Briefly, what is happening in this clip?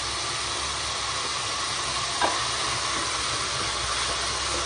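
Chopped vegetables sizzling over high heat in an aluminium pot as a wooden spatula stirs them, a steady frying hiss.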